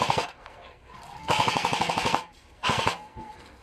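Airsoft AK-style rifle firing rapid full-auto bursts: one ending about half a second in, a second of about a second starting around one and a half seconds in, and a short one near three seconds.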